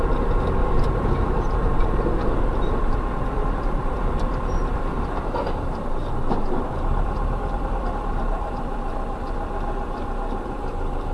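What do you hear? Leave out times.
Engine and road noise inside a moving car recorded by a dashcam, a steady hum that grows gradually quieter.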